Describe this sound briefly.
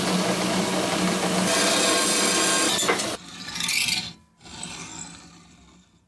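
Workshop sounds in cut-together pieces: a power tool running steadily in two long stretches, with a few clicks and light handling noises between them.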